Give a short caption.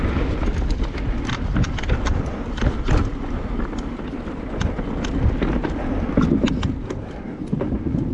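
Downhill mountain bike rolling fast over a rough dirt trail: tyres crunching over dirt and stones, with the bike rattling and clattering over bumps.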